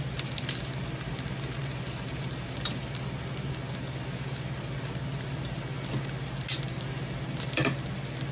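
Yellowtail fish sizzling on an electric grill over a low steady hum, with metal tongs clicking sharply twice near the end as the sticking fish is worked on the wire rack.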